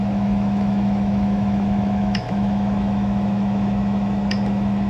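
A Creality Ender 3 Pro 3D printer humming steadily, with a brief dip about halfway through. Two faint clicks, one about two seconds in and one near the end.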